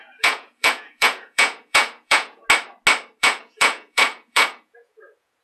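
Ball-peen hammer striking metal in a quick, even run of about thirteen blows, nearly three a second, each with a short sharp ring; the blows stop about four and a half seconds in.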